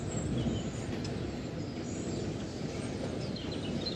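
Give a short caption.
Steady wind noise rumbling outdoors.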